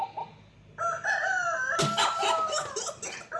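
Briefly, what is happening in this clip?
A man imitating a chicken: a run of clucks and crowing calls that rise and fall, in several bursts with short gaps.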